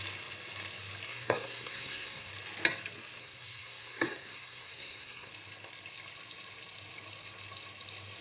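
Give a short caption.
Raw shrimp sizzling in hot oil in a nonstick pan.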